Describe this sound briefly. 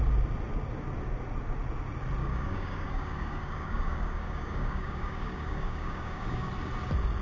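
Honda CG-125's single-cylinder four-stroke engine running steadily while riding, mixed with steady wind and road noise.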